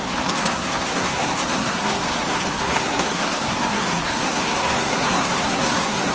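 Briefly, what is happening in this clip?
Heavy rain pouring steadily, a dense, even hiss of rain falling on pavement and parked cars.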